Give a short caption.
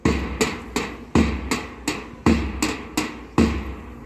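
A drum beaten in a steady repeating pattern to keep time for a drill.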